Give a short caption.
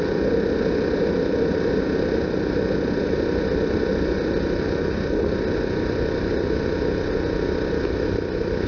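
A steady, unchanging mechanical drone with a constant hum.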